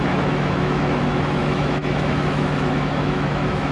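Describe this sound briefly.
Cat 330D L excavator's diesel engine running steadily under working load with a deep, even hum while it loads a dump truck.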